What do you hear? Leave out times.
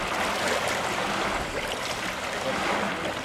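Small waves lapping at the water's edge, a steady splashing wash.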